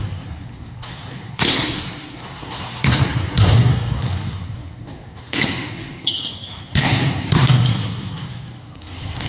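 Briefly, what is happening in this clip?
Volleyballs being struck in a passing and digging drill, sharp slaps of hands and forearms on the ball that echo around a large gymnasium.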